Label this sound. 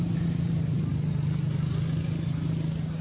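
vehicle engine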